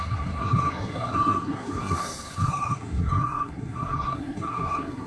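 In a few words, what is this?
reversing alarm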